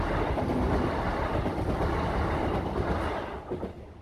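A Class 170 Turbostar diesel multiple unit passing close by over a level crossing. Its wheels and running gear make a loud, steady rush of noise that fades away quickly about three and a half seconds in, as the last car goes by.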